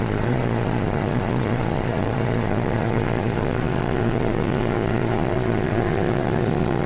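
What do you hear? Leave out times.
Steady electric hum of an aquarium pump, with a faint hiss of bubbling water.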